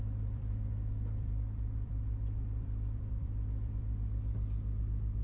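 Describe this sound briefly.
Big truck's diesel engine running as heard from inside the cab while driving, a deep steady drone.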